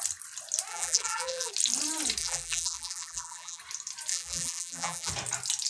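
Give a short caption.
Samosa deep-frying in hot oil in an iron karahi: the oil sizzles and crackles steadily while a wire skimmer turns it.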